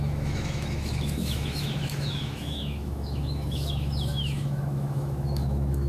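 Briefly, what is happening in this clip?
Light plastic clicks and rubbing as a rear wiper blade is handled and fitted onto its arm, with small birds chirping in the background.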